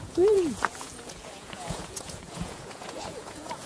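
A single short, drawn-out voice call in the first second, then faint scattered clicks and scuffs of people and gear moving on rocky ground.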